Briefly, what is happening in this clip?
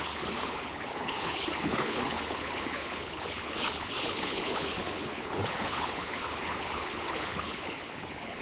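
Small waves of a calm sea washing and lapping, an even rushing noise with a steady low hum underneath.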